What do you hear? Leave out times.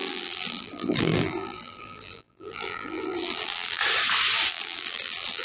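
Steady hiss.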